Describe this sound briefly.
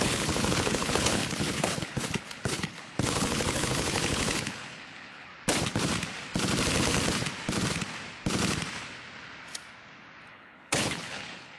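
Automatic gunfire from several weapons on a firing line.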